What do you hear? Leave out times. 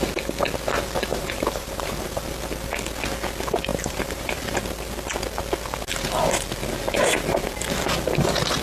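Close-miked eating sounds of a soft matcha cream layered cake: moist chewing and lip smacks with a spoon scraping and scooping in a plastic cup, heard as scattered sharp clicks and smacks with louder clusters now and then.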